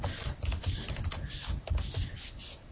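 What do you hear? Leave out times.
Computer keyboard typing.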